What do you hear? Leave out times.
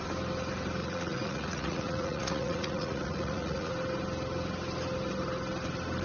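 A boat's outboard motor idling steadily, with an occasional faint knock.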